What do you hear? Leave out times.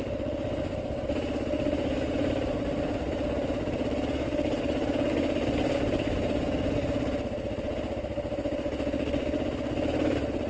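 Dual-sport motorcycle engine running steadily while riding a rough dirt trail, its note holding fairly even with only small shifts.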